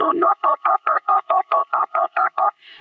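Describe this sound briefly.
A telephone dial tone.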